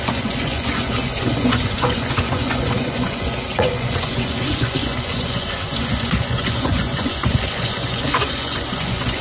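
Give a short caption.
Tap water running steadily into a stainless steel sink, with a few light knocks scattered through.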